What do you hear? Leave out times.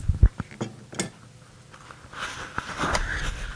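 Someone moving about a small room with a handheld camera.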